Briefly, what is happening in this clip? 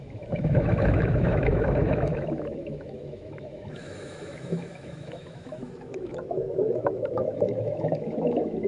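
Scuba diver breathing through a regulator underwater.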